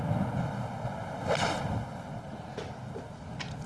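A golf iron striking the ball out of dry, crunchy rough: one sharp, crisp strike about one and a half seconds in, over a steady outdoor background.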